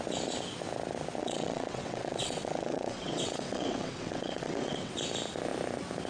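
Domestic cat purring faintly while curled up asleep and being stroked, a low rumbling purr that swells and fades with each breath.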